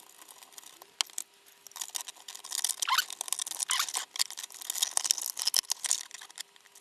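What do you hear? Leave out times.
3D-printed plastic power-supply case being handled and its lid pressed down over the wiring, with plastic clicks, rubbing and several short squeaks that fall in pitch. The lid does not fit and will not shut.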